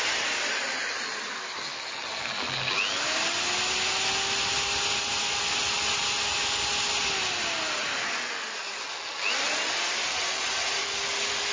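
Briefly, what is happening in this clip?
Electric drill spinning a wire brush against a motorcycle engine's piston crown, scrubbing off carbon deposits.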